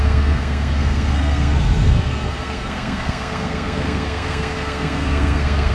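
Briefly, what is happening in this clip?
Ford Crown Victoria Police Interceptor's 4.6-litre V8 idling steadily, with wind rumbling on the microphone in gusts that swell and fade.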